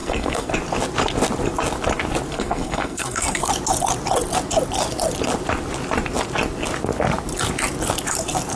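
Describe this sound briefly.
Close-miked biting and chewing of pan-fried hotteok dumplings.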